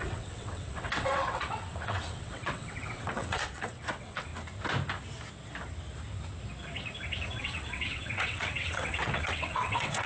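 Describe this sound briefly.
Farmyard background: birds chirping and chickens, over a steady low rumble.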